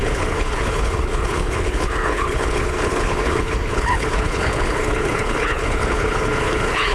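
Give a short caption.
A motor vehicle running steadily under heavy road and wind noise.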